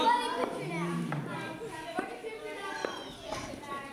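Children's voices chattering and calling out over one another in a large hall, with a few brief knocks.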